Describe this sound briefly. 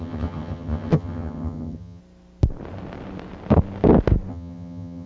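The last note of an orchestral film score dies away.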